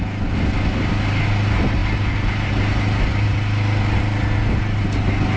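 Engine running steadily with a constant low hum under a wash of noise, heard on board a small fishing boat.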